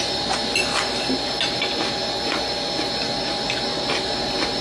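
Light clinks of a metal fork and spoon against a bowl while eating: several small irregular taps in the first half, then only a couple of faint ones, over a faint steady hum.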